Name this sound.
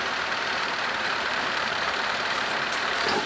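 truck engine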